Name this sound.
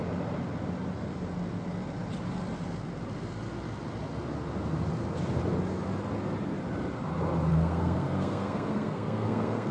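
concrete pump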